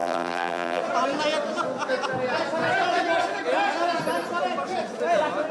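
Several voices talking at once in a crowd: overlapping chatter with no single clear speaker.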